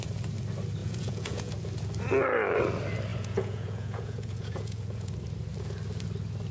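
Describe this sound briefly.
Wood fire under a grill crackling with scattered sharp pops over a steady low hum.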